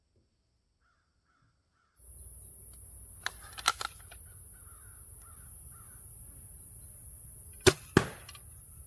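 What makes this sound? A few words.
air rifle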